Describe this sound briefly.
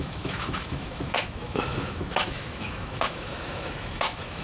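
Green bamboo tube knocking against a metal tray as cooked fried rice vermicelli is shaken out of it.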